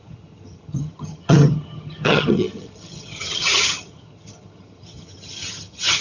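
Kitchen handling noises: a few sharp knocks and clunks from items being set down or handled at a kitchen counter, then two short rustling, swishing noises.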